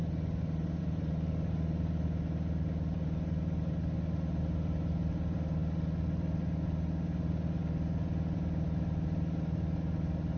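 Piper Super Cub's piston engine and propeller droning steadily in cruise flight, heard from inside the cockpit, with an even, unchanging pitch.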